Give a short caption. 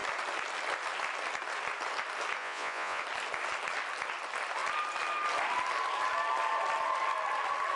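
Audience applauding steadily, a dense, even crackle of many hands clapping.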